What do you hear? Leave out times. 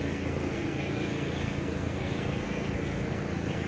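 A large flock of 16-day-old broiler chickens cheeping, with many short overlapping peeps, over the steady hum of the house's electric ventilation fans.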